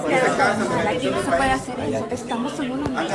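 Several people's voices arguing at once, talking over one another in a heated exchange in Spanish.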